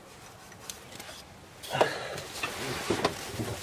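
Handling noise as the top of an old oil standpipe is worked out of a Ford 6.0 Power Stroke's cylinder head by a gloved hand: rustling and rubbing with scattered clicks starting about halfway through, and a couple of sharp knocks near the end.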